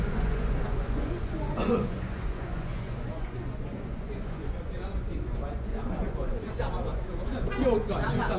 廣州街, Wanhua Dist., Taipei City - SoundWalk